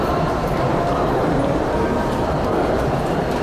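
Shopping-mall ambience: a steady murmur of shoppers' voices in a large echoing hall, with footsteps on the tiled floor.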